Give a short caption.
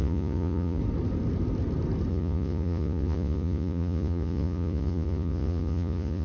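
Aircraft engines at takeoff power, heard from inside the passenger cabin.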